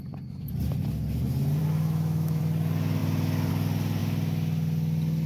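Ford 4.6-litre two-valve V8 of a 1997 F-150 revving up about half a second in, then held at a steady high pitch under throttle.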